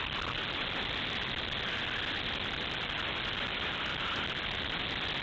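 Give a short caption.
Easy Star RC model plane's electric pusher motor and propeller, heard with air rushing over the onboard camera's microphone as a loud, steady rush in flight.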